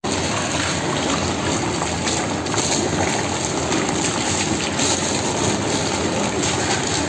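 Steady hissing noise of wheat halwa cooking hot in a large iron kadai over the fire.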